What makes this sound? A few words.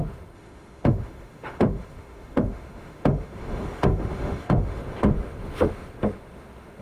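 hammer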